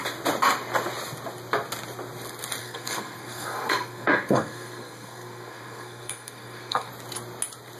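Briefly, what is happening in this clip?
Irregular metal clinks, taps and knocks from handling the cast-metal parts of a Holley 600 carburetor, with the main body and throttle base plate being turned over and set down.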